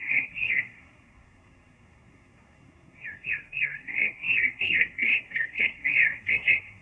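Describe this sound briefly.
A thrush (zorzal) singing two phrases of quick, varied, sliding notes.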